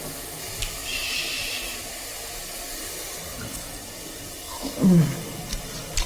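A person eating a crispy deep-fried onion string: a few faint crunchy clicks of biting and chewing, with a short falling hummed "mmm" about four and a half seconds in.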